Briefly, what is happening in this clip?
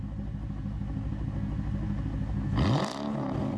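Mercedes CLS 500 V8 revved while standing, heard from behind its exhaust.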